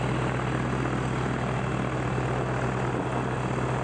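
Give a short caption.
Gyroplane's engine and pusher propeller coming down from high power.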